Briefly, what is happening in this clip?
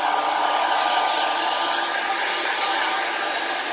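Handheld hair dryer blowing steadily, drying freshly painted acrylic on a wooden cut-out.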